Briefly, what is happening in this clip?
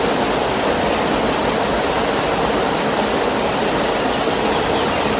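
Small hot-spring waterfall falling into a rocky pool: a steady, even rush of water.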